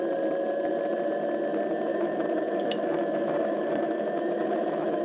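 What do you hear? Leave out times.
Onewheel XR electric board riding along: a steady whine from its hub motor over a loud rumble of the tyre rolling on asphalt, the whine creeping slightly higher in pitch as it gathers speed.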